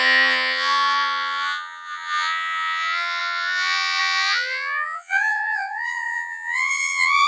Speech > Solo speech
Girl singing Used Windows Lenovo Ideapad to record 100% natural no artifical intelligence
singing, speech, girl